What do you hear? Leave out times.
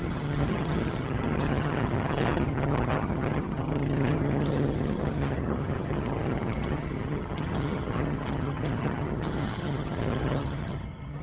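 A vehicle on the move, with wind buffeting the microphone over a steady low engine drone and road noise.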